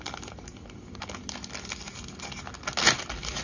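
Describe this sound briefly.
Clear plastic sticker bag crinkling and rustling as it is handled, with small crackles and ticks throughout.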